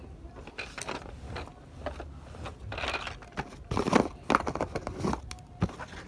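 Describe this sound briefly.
Hands handling a die-cast toy car and its cardboard box.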